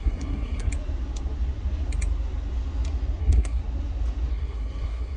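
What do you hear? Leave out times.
Scattered clicks of a computer keyboard and mouse, irregular and spaced apart.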